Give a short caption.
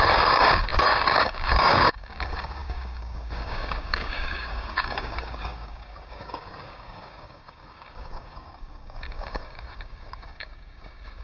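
A snowmobile crash heard through a helmet-camera microphone.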